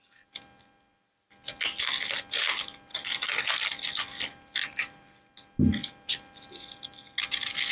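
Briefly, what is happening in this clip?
Dry, papery onion skins crackling and tearing as they are peeled off yellow onions with a small knife, in a few short spells with pauses between.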